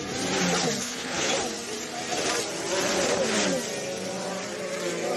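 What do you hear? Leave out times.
Formula 1 cars' 1.6-litre turbo-hybrid V6 engines at racing revs, passing by with their pitch sweeping up and down.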